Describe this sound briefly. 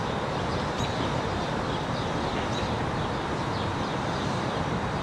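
Steady road noise from a car driving along a street, with birds chirping on and off above it.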